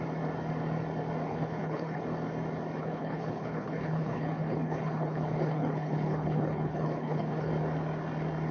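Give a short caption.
A small motor vehicle's engine running at a steady cruising speed while travelling over snow: a constant low drone that shifts pitch slightly a couple of times.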